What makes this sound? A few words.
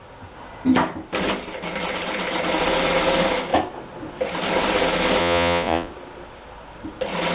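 sewing machine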